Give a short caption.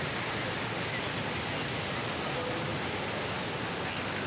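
A river in flash flood, its muddy water rushing steadily through the piers of a road bridge: a continuous, even wash of water noise.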